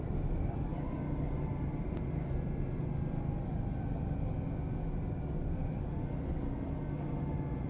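MAN Lion's City G articulated bus with a ZF Ecolife automatic gearbox, running: a steady low engine drone with a faint whine above it that shifts slightly in pitch.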